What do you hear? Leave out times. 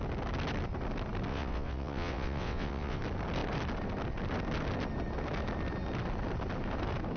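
Steady wind rushing over a phone's microphone at a moving car's side window, mixed with the car's road noise in a road tunnel.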